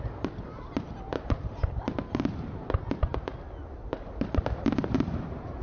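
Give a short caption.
Fireworks display.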